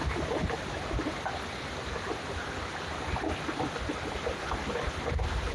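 Steady rain with scattered drips and patters, and low gusts of wind buffeting, strongest near the end.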